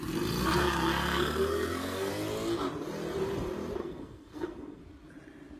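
Turbocharged Hunter Daytona motorcycle's engine accelerating away, its pitch climbing for the first three seconds or so, then fading with distance.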